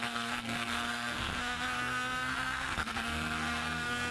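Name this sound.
race car engine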